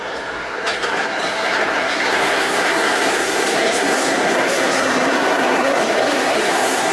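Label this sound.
train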